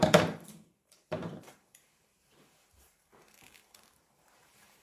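Close-up handling noise of objects being moved: a loud clatter of knocks and rustles at the start, a shorter one a second later, then only faint scrapes.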